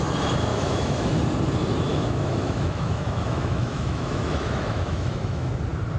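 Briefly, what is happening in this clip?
Jet engines of a Delta MD-90 running on the runway.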